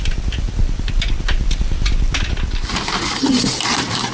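A few light knocks and clicks over a low rumble, then, from about three seconds in, the rustle and crinkle of paper packing as a cardboard parcel is opened by hand.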